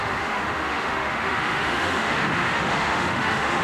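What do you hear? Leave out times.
Steady airport apron noise while a Boeing 747-8 is towed by an aircraft tug: a continuous loud rush over a low hum, from aircraft engines and ground vehicles.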